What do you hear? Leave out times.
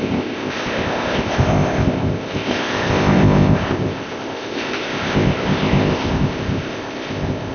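Sea surf breaking and washing on the shore, with wind buffeting the microphone.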